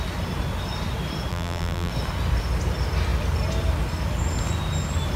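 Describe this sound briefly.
Outdoor ambience.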